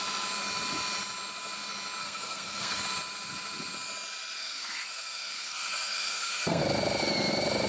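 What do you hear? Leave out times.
Power drill with a spade bit boring a 1-inch hole in an RV's body panel.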